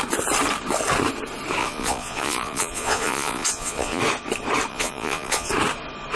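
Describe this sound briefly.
Close-up biting and crunching of a frozen ice block with strawberry slices set in it: many sharp cracks of ice breaking between the teeth, repeated throughout.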